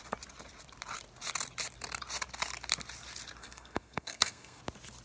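Scissors snipping paper, with the sheet rustling and crinkling as it is handled: a scattering of short, sharp snips at irregular intervals.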